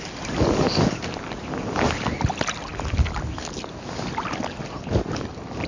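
Shallow river water sloshing and lapping around a person wading knee-deep, with wind on the microphone and a few soft knocks scattered through.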